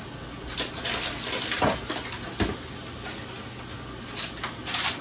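A few soft knocks and clicks, about two seconds in, again shortly after and once more near the end, over a faint steady low hum.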